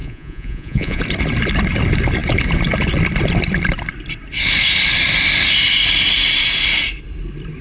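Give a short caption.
Scuba diver breathing underwater through a regulator.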